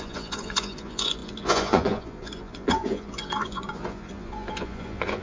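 Juice poured from a carton into a glass over ice cubes, the liquid splashing as the glass fills, with sharp clinks of ice against the glass. The pour stops near the end.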